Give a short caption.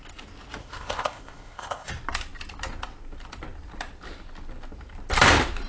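Handling noise from taking apart an Ecovacs Deebot 901 robot vacuum: scattered light clicks and taps of its plastic parts and connectors being worked by hand.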